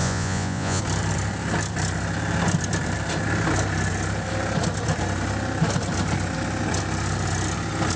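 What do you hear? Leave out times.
Powertrac 439 Plus tractor's diesel engine running steadily at low speed, with the tractor stuck in deep mud.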